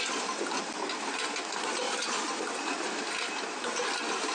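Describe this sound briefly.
Automatic rotary aluminium-tube filling and sealing machine running: a steady mechanical clatter with many small clicks and knocks as the turntable indexes and tubes are fed into their holders.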